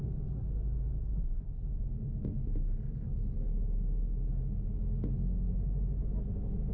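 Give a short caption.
Bus engine and road noise inside the passenger cabin on the move: a steady low rumble.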